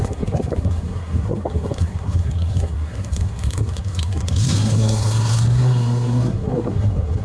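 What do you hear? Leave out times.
Off-road vehicle engines running steadily.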